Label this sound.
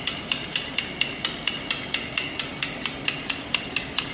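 stirring rod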